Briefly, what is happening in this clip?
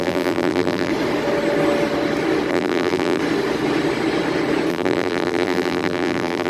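Yenar YF 60210 roll fluting machine running, its cutting tool fluting a milling roll: a steady machine noise with a constant whine.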